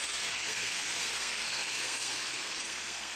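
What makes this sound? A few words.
starling flock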